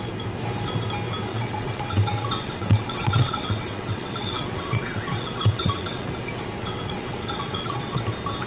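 Bells on a grazing flock of sheep clinking irregularly, with a few dull low thumps.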